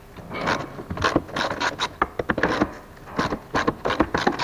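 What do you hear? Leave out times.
Ratchet wrench clicking in quick runs as bolts on an upper engine mount bracket are loosened with a socket on an extension bar.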